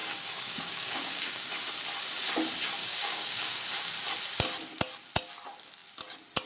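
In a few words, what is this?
frying pan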